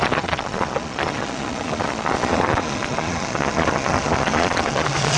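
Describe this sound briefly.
Wind buffeting the microphone of a hood-mounted camera on a vehicle driving a gravel road, a continuous gusty rumble with frequent crackles from the road.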